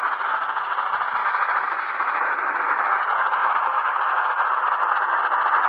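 Tecsun PL-330 portable receiver on medium wave putting out steady static hiss from its speaker, with faint, slowly wavering whistles. No station programme comes through.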